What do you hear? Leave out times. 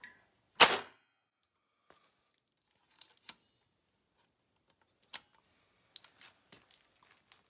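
Metal clicks and clinks from a small model artillery cannon being handled and loaded, with a few louder clanks and one sharp click.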